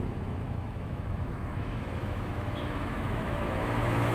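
Road traffic: a motor vehicle's engine running, growing louder toward the end.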